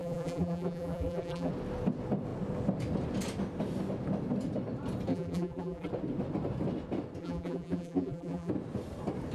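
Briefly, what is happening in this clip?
Kintetsu commuter train heard from inside the carriage while running: a steady rumble with a constant hum, and scattered clicks as the wheels pass over rail joints.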